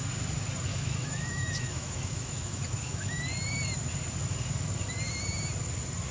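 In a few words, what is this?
monkey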